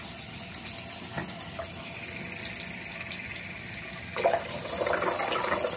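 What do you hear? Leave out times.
Bathroom sink tap running steadily, the water cupped by hand to the mouth.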